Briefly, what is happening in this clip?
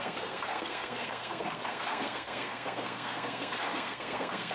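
Automated assembly machinery running: a continuous dense clatter of small parts and mechanisms over a steady electrical hum.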